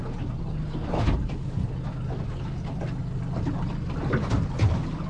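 Small aluminium boat's outboard motor idling with a steady low hum, with a few short louder swishes over it.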